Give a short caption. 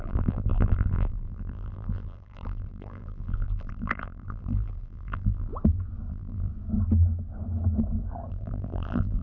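Lake water splashing and sloshing around a swimmer at the surface, heard through a waterproof camera that rides half under the water, so the sound comes with a low rumble.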